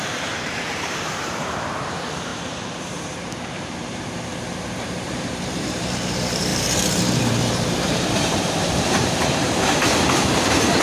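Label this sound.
freight train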